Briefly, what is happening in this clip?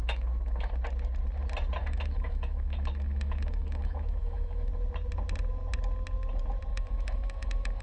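Off-road vehicle driving down a rocky dirt trail. A heavy low rumble runs under frequent clicks and rattles from gravel and loose parts.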